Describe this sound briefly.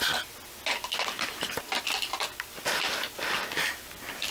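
Light plastic toy dishes and play food being handled on a toy table: a run of irregular small clicks, taps and clatters, with some rustling.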